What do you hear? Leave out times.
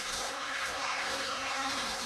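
Oscillating multi-tool with a bimetal blade running at a steady pitch, cutting off staples left in a wooden subfloor.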